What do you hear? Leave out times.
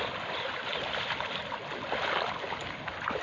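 Shallow river water rushing and splashing as people wade through the current dragging a hand-held fishing net, a steady watery hiss with small splashes scattered through it.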